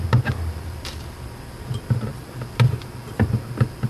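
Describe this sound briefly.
Flush cutters snipping the excess wire leads of soldered resistors on a circuit board, a sharp click with each cut.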